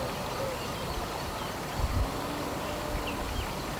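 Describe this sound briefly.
Outdoor ambience of small birds chirping faintly.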